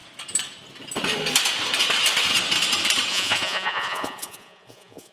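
Several steel barbells toppling off a rack one after another, clanging against the rack and each other and crashing onto the floor. The metal rattles and clatters for about three seconds from about a second in, then dies away.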